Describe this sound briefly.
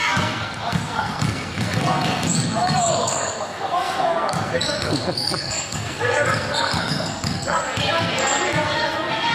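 Basketball game in a gym: the ball bouncing on the hardwood court.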